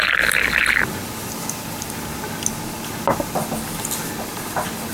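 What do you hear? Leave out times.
Green tea poured from a miniature teapot into a tiny cup.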